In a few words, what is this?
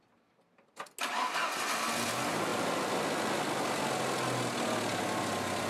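car engine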